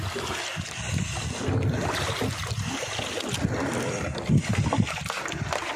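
Sea water sloshing and splashing against a small outrigger boat's hull and bamboo outrigger, with wind buffeting the microphone in irregular low rumbles.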